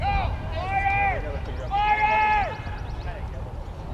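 Three drawn-out, high-pitched shouts from voices at a youth rugby game, the loudest about two seconds in, over a steady low rumble.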